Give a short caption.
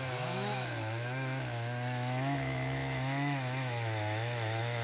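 Two-stroke chainsaw cutting through a log, its engine note wavering up and down under load.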